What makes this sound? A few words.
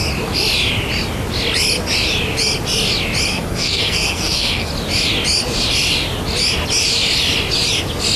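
birds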